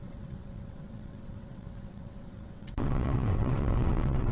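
Car cabin noise from a dashcam in a moving car: a steady low driving rumble, then about three seconds in an abrupt cut to much louder road and engine noise at speed.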